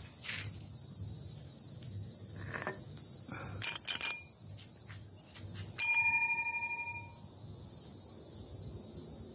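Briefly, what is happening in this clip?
A steady, high insect chorus.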